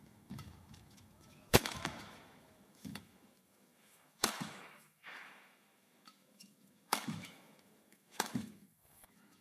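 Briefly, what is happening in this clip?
Badminton rackets striking a shuttlecock in a rally.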